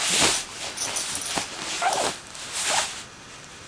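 Greater Swiss Mountain Dog puppy playing on a bed: several bursts of rustling bedding as it tumbles about, with a brief whine about two seconds in. It settles and goes quieter near the end.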